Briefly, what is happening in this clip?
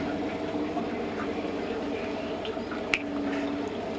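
Homemade copper pot still running: a steady rush of moving liquid with a constant mechanical hum, and a few faint clicks.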